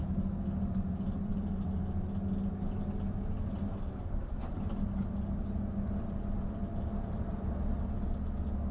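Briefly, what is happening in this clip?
Hino RG coach's engine and road noise heard from inside the cabin.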